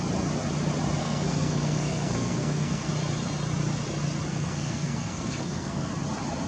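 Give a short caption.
Steady background rumble and hiss of engines or road traffic, swelling and easing slowly, with no distinct animal call standing out.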